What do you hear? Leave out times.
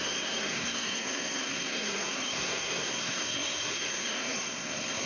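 Electric mixer running steadily, its motor giving a high whine that wavers slightly in pitch as it beats the mixture.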